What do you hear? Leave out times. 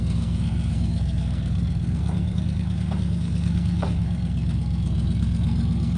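Dodge Power Ram pickup's engine running steadily at idle.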